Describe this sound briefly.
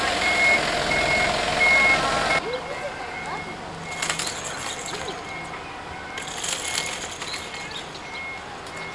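A bus engine running as the bus manoeuvres.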